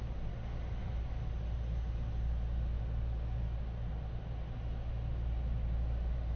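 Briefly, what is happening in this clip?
JR West 225-series electric train running, heard from inside the carriage: a steady low rumble of the wheels on the rails and the running gear.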